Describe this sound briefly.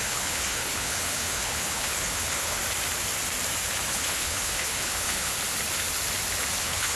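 Water from a tiered stone fountain splashing steadily into its basin, a continuous hiss.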